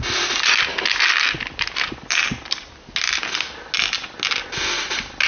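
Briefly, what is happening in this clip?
Loose plastic LEGO bricks clicking and clattering as a hand rummages through a pile of pieces, with brief rustles of instruction-booklet paper.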